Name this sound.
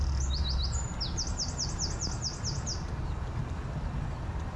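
train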